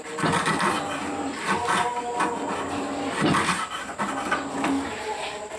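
Hand chisel paring wood, scraping across the grain and splitting off chips with a few sharp cracks, as the notch of a T joint is cut out. A faint hum comes and goes in the background.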